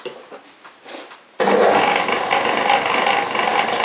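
Wooden flywheel blank turning on a home-made motor-driven lathe while a hand-held tool cuts into it: a few faint clicks, then about one and a half seconds in a sudden loud, steady whirring and scraping starts and keeps going.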